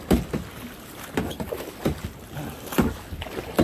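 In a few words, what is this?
kayak paddle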